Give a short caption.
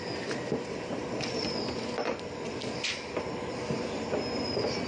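Hands pressing and patting oiled porotta dough flat on a work surface, with a few sharp slaps and clicks, over a steady background rumble.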